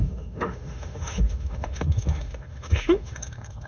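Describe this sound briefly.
Dogs shifting about on a car's back seat: collar tags jingling, rustling and knocks against the phone.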